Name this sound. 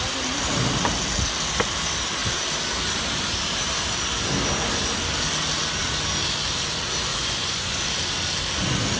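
stone polisher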